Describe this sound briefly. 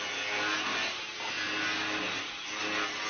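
Irregular rubbing and scraping as multimeter probe tips are worked into the pins of a motorcycle stator's plastic wiring connector.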